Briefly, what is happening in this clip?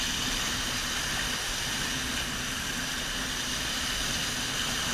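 Ocean surf washing and foaming over the rocks, a steady rush of water, with wind buffeting the microphone.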